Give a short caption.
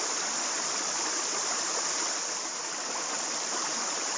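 Shallow river water running over stones, a steady rushing whose level shifts at several points.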